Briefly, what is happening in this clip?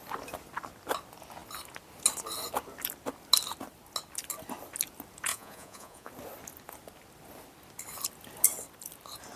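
Chopsticks clicking and scraping against a bowl of chicken noodles, with chewing between the clicks.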